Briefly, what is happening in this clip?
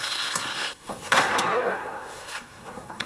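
AEG angle grinder with a cut-off disc cutting through steel clamped in a vise, a steady high hiss.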